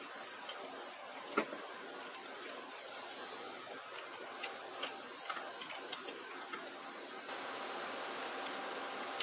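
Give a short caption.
Small metal clicks and knocks of hand tools and hardware as the steering control rod is removed from a Scag Tiger Cub zero-turn mower.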